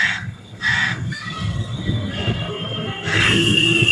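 A crow cawing outside, three short harsh caws: one at the start, one just under a second in, and one near the end.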